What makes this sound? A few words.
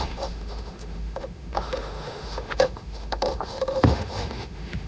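clicks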